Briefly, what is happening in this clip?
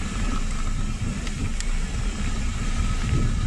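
Wind buffeting a handlebar-mounted action camera's microphone as a mountain bike rolls down a dirt and gravel path, a steady low rumble with the tyres and bike rattling over the ground.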